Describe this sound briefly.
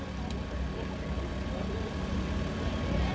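Outdoor crowd background: a low, steady rumble with faint distant voices and a few small clicks, slowly getting louder.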